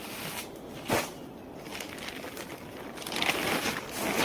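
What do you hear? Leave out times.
Crinkling and rustling of a blue plastic tarp being unfolded and spread out on the ground.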